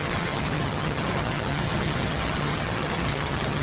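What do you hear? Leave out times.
Steady rain falling and splashing on a wet street.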